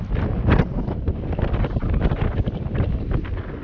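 Wind buffeting the microphone: a steady low rumble with many short crackles and knocks through it.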